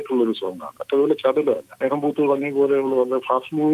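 Speech only: a person talking, with short pauses between phrases.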